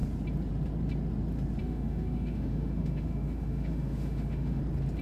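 Heavy truck's diesel engine running at low speed, heard from inside the cab as a steady low hum that grows a little louder near the end. A faint tick repeats about twice a second over it.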